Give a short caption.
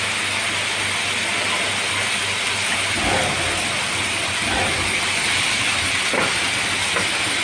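Beef ribs sizzling on a hot grill pan: a steady hiss over a low hum.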